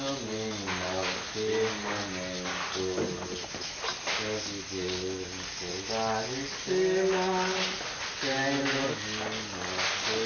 Mapia- Amazonas, Brazilië - Mapia-Santo Daime-scraping of Banisteriopsis caapi
Mapia- church of Santo Daime- preperations to make Ayahuasca drink. This is the sounds of the scraping of Banisteriopsis caapi, the DMT holding ingredient. The songs are called hinario's and are received from the plant spirits.
Região Norte, Brasil, 7 July 1996, 09:17